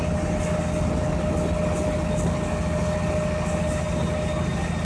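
Boat engine running steadily under way, a heavy low drone with a thin steady whine over it that fades out near the end.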